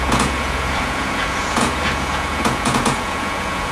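Scattered light clicks from a laptop being operated, about six over four seconds with a sharper click near the end, over a faint steady low hum.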